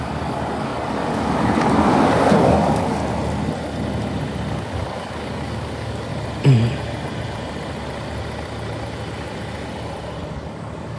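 A car driving past on an asphalt road, its tyre and engine noise swelling to a peak about one and a half to two and a half seconds in and then fading away. A brief sharp sound comes near six and a half seconds in, over a steady low traffic-and-engine hum.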